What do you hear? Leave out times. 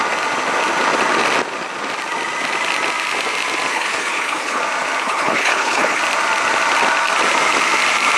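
Sport motorcycle engine running on the move, its pitch rising and falling with the throttle through the bends, over a haze of wind noise.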